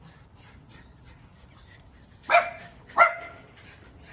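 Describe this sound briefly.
Miniature schnauzer barking.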